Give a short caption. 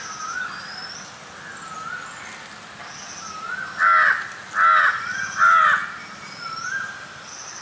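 Birds calling.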